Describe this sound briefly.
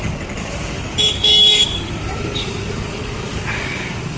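Street traffic running steadily, with vehicle horns honking now and then.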